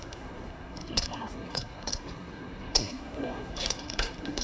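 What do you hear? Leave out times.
Poker chips being handled at the table, clicking together in scattered light clicks.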